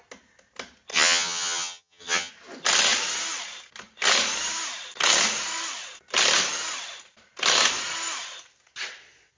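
Cordless impact wrench run in about seven short bursts, roughly one a second, undoing the 17 mm flywheel bolts on a Toyota 4A-C engine. The last burst near the end is quieter.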